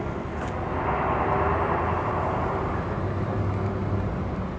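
Parkzone J-3 Cub RC plane's brushless electric motor and propeller buzzing in flight, growing louder about a second in and easing off again.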